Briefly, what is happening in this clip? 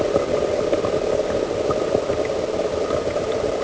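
The drive of a 1/72-scale RC Japanese I-25 submarine model running with a steady hum and a thin whine, heard up close from the camera on its deck, with water gurgling and sloshing against the hull.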